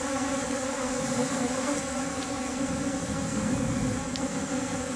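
Steady, dense buzzing of many leafcutter bees flying around and into their nesting board. It cuts off abruptly near the end.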